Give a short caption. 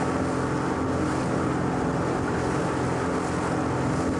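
Motorboat engine running at a steady speed as the boat moves over the sea, with a constant rush of water and wind.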